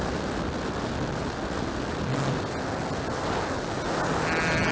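Radio-controlled model airplane's motor and propeller heard from a camera mounted on the plane, a loud steady rushing noise with wind on the microphone; a high whine comes in near the end as the plane climbs.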